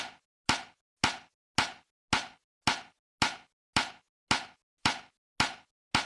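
A steady run of identical sharp knock-like hits, just under two a second, each dying away quickly with silence in between.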